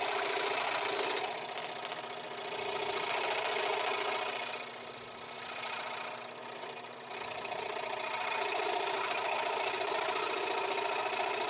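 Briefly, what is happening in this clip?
A cheap modern WEN scroll saw running at higher speed, its blade cutting through thick wood stock, with the machine rattling heavily. The sound drops away briefly a few times as the cut eases.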